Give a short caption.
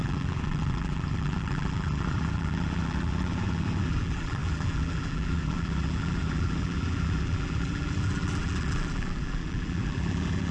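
Motorcycle engines running on the move, a steady low drone.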